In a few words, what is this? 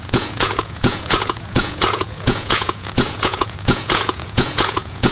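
paintball marker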